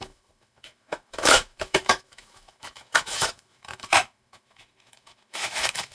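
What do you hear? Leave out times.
A cardboard trading-card blaster box being torn open by hand: clusters of short tearing and crinkling bursts.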